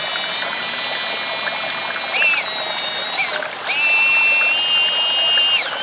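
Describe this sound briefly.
Small electric motors of a radio-controlled Caterpillar excavator model whining high and steady in many short runs that start and stop sharply as the arm and bucket move, over the constant trickle of water running into a garden pond.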